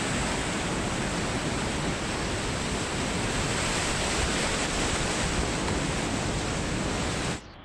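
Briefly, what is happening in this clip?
Whitewater rapid heard from inside the run: a loud, steady rush of churning, falling water close to the kayak.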